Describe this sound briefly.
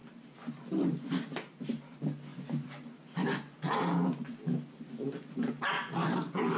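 Belgian Malinois puppies growling and yapping in short, irregular bursts while play-biting.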